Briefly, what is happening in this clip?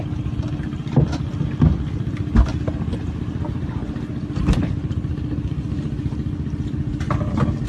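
A steady engine drone.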